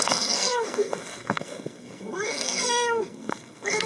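Domestic cat meowing in protest at being petted: a short cry near the start and a longer, drawn-out complaining meow in the second half. A rustle at the very start and a sharp click midway.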